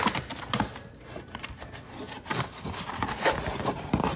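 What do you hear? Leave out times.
Hands handling cardboard packaging and paper: flaps of a corrugated shipping box and a stiff card envelope rustling, scraping and tapping in irregular bursts, with a few short pauses.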